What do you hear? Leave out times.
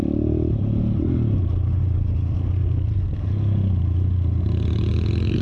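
Viar 150 SF R pitbike's single-cylinder four-stroke engine running at steady low revs with small throttle changes while riding a rough dirt trail, with chassis clatter.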